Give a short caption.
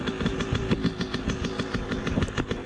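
Dirt bike engine running steadily at low revs.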